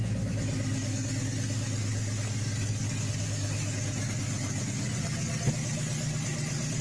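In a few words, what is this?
car engine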